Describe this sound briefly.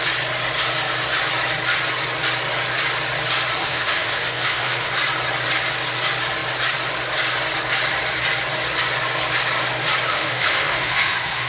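Özstar OS-100 guided roasting machine running: a steady low hum from its drive while the drum turns, over a dense rattling of the load tumbling over the drum's guide vanes, with a small regular pulse.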